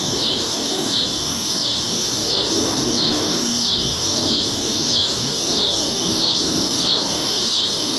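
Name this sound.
insects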